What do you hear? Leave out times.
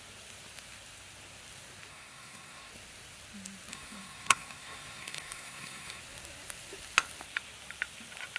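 Sliced red onions frying in oil in a metal wok, a steady sizzle.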